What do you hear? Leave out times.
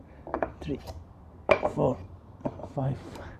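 A very heavy solid hardwood workbench being tipped over by hand: irregular knocks and clunks of wood against the concrete floor, with short strained grunts from the man lifting it.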